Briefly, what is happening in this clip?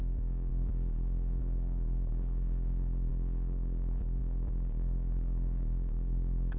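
Soundstream BX-15 car subwoofer playing a sustained, very deep bass note at full volume, heard inside the car. The level is so high that it overloads the recording into a flat, distorted drone.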